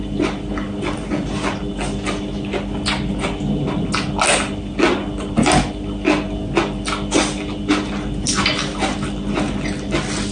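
A person chewing a mouthful of food close to the microphone: faint, irregular crunches and mouth clicks, with two louder ones about four and five seconds in.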